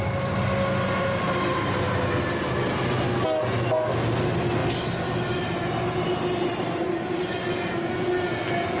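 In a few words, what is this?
freight train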